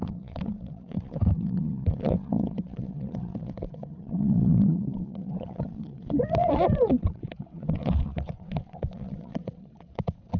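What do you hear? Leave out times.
Muffled underwater sound picked up by a phone microphone held below the sea surface: water sloshing and gurgling against the phone, with irregular low rumbling and scattered knocks.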